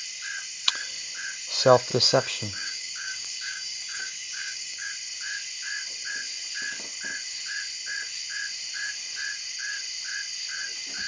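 Night insects chirping in a steady, even rhythm of a little over two chirps a second.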